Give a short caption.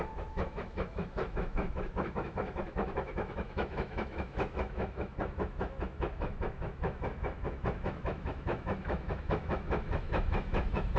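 A GWR Manor class 4-6-0 steam locomotive working hard, its exhaust beating in a rapid, even rhythm that grows louder as it approaches.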